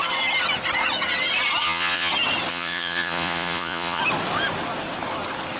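A large flock of gulls calling over one another, many overlapping rising-and-falling cries, dense at first and thinning out after about three seconds, over the steady wash of waves on a rocky shore.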